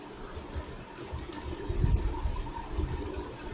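Computer keyboard being typed on: a scattered run of key clicks as a short word is entered.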